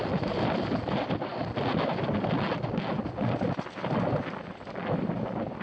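Mountain bike rattling and knocking over a rough dirt trail, with tyre noise and wind buffeting the handlebar-mounted action camera's microphone.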